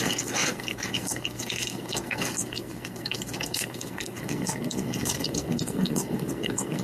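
A cat licking a lickable paste treat from a squeeze tube: faint wet smacking and tongue clicks in quick, irregular succession.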